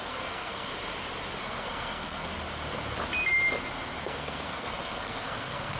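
Steady background noise with a few light plastic crinkles and taps from bubble-wrap packaging being handled around the middle, along with a brief high tone.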